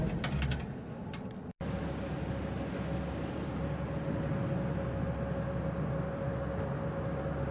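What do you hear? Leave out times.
A vehicle running steadily: an even drone with a low hum and one constant tone.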